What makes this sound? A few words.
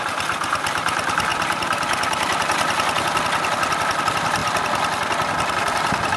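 tractor engine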